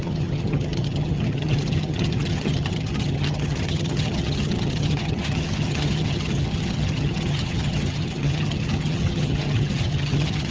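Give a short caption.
A car driving at about 50 mph on a rain-soaked motorway, heard from inside the cabin: a steady low rumble of tyres and spray on the wet road, mixed with the hiss of rain on the car.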